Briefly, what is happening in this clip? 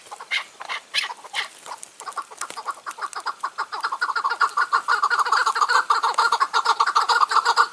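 Chukar partridges calling: long runs of rapidly repeated chattering notes.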